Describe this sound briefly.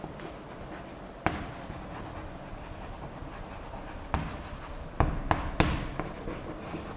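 Chalk writing on a chalkboard: irregular sharp taps and short scratchy strokes as words are written out.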